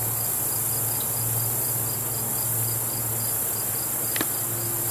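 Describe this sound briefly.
Crickets chirping in the grass.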